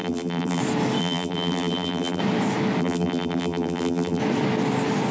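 Steady low rumbling noise with a faint constant hum. About a second in, a faint high double whistle sounds for a second and a half.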